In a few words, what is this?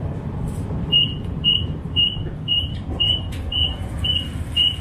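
door warning beeper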